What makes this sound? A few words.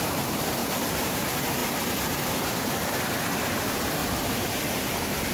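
stream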